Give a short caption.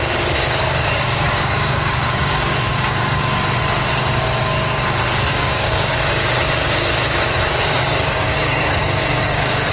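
A steady mechanical drone: a low rumble with a few held tones above it, running evenly without a break.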